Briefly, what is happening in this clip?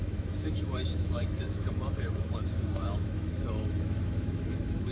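Steady engine and road drone inside a minibus cabin.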